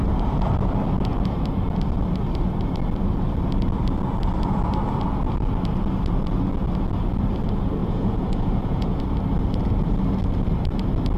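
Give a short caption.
Steady road and engine noise inside a moving car, picked up by a dash-cam microphone, with many faint scattered ticks.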